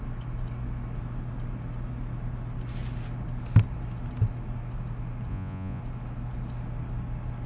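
A steady low hum in the background, with a single computer mouse click about three and a half seconds in and a fainter click shortly after.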